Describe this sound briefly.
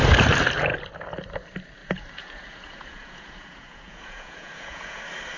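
Shallow ocean surf washing over a camera held at the waterline: about six loud rushing splashes as waves break over it, with the steady hiss of foam between them.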